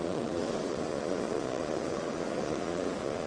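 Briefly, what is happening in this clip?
Ocean surf washing onto a sandy beach: a steady, continuous rushing of breaking waves.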